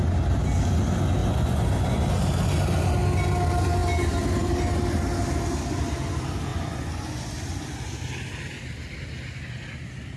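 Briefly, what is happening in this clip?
Freight train passing a grade crossing, led by a GE AC4400CW and an EMD SD70ACe diesel locomotive.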